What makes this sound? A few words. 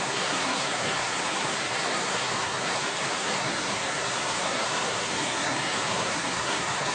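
waterfall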